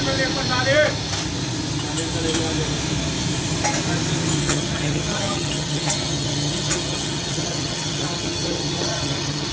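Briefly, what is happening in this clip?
Steady hiss of the tea stall's burners and steaming pans of milk tea.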